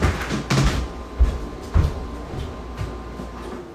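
A countertop ice machine that is running with a steady hum and thin whine while struggling. There are several knocks and clunks as it is handled, and the hum and whine cut off near the end as it is switched off.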